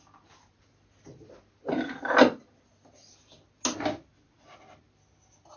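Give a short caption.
Wood being worked during the building of a wooden bowed lyre.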